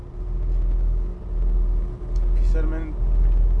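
Tour boat's engine running with a steady low rumble and a constant hum, heard from inside the cabin.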